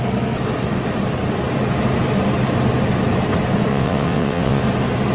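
Steady mechanical fan hum, an even whir with a low droning tone that does not change.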